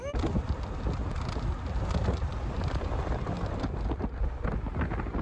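Steady rumbling road and wind noise from a moving car, with wind buffeting the phone's microphone.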